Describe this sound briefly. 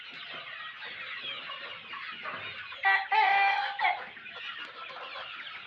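A flock of 75-day-old deshi (Bangladeshi native) chickens clucking and chattering continuously.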